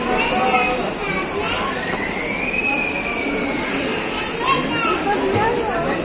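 Indistinct chatter of distant shoppers' voices in a large indoor store, with a single drawn-out high tone that rises and falls about two seconds in.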